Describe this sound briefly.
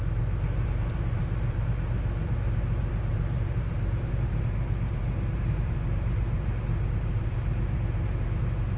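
John Deere excavator's diesel engine idling steadily.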